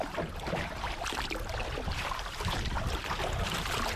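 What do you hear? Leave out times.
Kayak moving through choppy, wind-driven water, small waves splashing and slapping against the bow in an uneven run of splashes. Wind buffets the microphone, giving a heavy low rumble underneath.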